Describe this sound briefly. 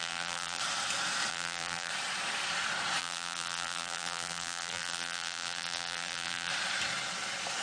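Marinated beef sizzling steadily in a rice cooker's hot non-stick pot of fried onions and whole spices as it is stirred with a spatula: the meat being seared and braised (kosha) in the masala.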